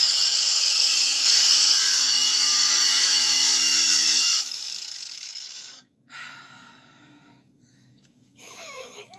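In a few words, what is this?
angle grinder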